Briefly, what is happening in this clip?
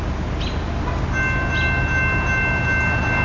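Approaching GE ES44AH diesel locomotive leading a freight train.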